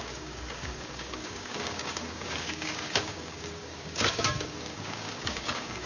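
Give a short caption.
Tap water running from a kitchen faucet into a large aluminium stockpot of snow crab legs in the sink, a steady splashing hiss.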